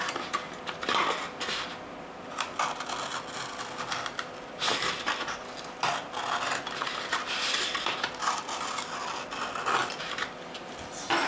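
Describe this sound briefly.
Hobby knife cutting around the bottom of a thin white disposable bowl.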